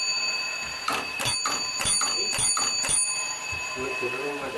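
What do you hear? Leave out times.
Fire alarm telegraph bells and relays striking out a box number.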